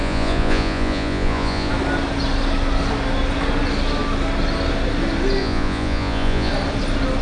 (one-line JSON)
{"title": "Binhai 1st Rd., Gushan Dist. - At the intersection", "date": "2014-05-14 13:59:00", "description": "At the intersection, Very hot weather, Traffic Sound", "latitude": "22.62", "longitude": "120.27", "altitude": "8", "timezone": "Asia/Taipei"}